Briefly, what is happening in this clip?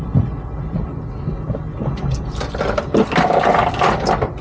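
Scattered knocks and clatter of fishing gear being handled and stowed aboard a boat, over a low steady rumble.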